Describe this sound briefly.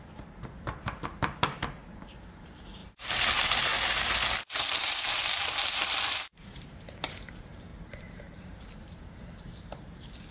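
Food frying in a hot pan: loud sizzling in three spells that start and stop abruptly, with lighter clicks and scrapes of cooking utensils in between.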